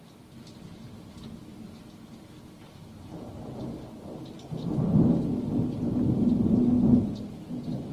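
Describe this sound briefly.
Thunder rumbling in a rainstorm.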